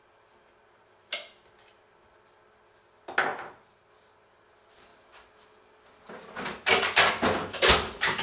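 A sharp clack about a second in, as a table knife is set down on a wooden board, then a short rustling scrape, then about three seconds of rapid knocking and clattering of kitchenware being shifted about in a low kitchen cupboard.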